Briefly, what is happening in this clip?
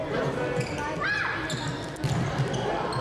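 Sound of an indoor youth football match in a large, echoing sports hall: the ball being kicked and bouncing on the wooden floor, shoes squeaking, and players and spectators calling out.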